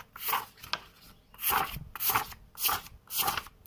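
A4-size-half (A5) paper sheets peeled one at a time off a hand-held stack with a tape-wrapped fingertip and dealt out into piles, a short papery swish about twice a second.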